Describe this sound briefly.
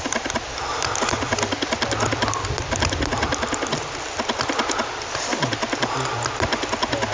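Handling noise from a handheld camera being panned.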